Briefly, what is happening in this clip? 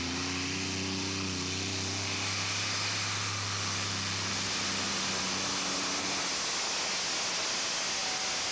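Modified-class pulling tractor engines at full power on a pull.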